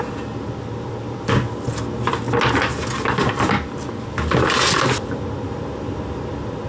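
Paper shopping bag rustling and crinkling as it is handled and opened around a boxed gift: a sharp crackle about one and a half seconds in, a run of short crinkles, then a longer rustle about five seconds in.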